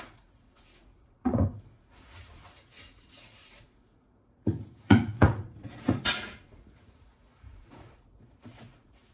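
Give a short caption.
Kitchen handling sounds: scattered knocks and clatters.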